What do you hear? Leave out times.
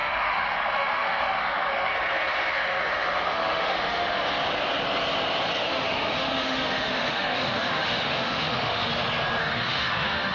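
Antonov An-124's four D-18T turbofan engines at take-off power as the heavy freighter lifts off and climbs away: a loud, continuous jet roar whose tones slide slowly down in pitch as it goes past.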